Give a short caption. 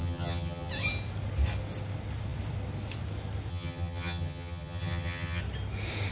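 Rubbing and scraping as a gloved hand handles a bare aluminium cylinder head from an Audi RS3 DAZA engine on a steel bench.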